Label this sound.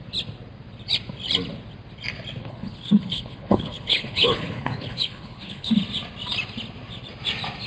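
bird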